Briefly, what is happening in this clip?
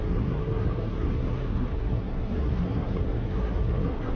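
Steady low road and engine rumble inside a truck cab cruising at motorway speed, with a faint steady whine above it.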